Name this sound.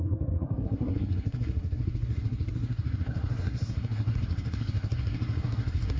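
vehicle engine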